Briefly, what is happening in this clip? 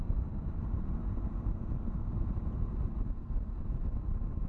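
Steady wind rush over the microphone of a motorcycle at road speed, with the Triumph Tiger 800's three-cylinder engine running evenly underneath.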